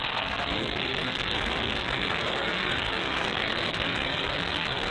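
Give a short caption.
Multiplex EasyStar RC model plane in flight, heard from on board: a loud, steady rush of airflow mixed with the buzz of its electric pusher motor and propeller, with slow sweeping shifts in tone as it banks and turns.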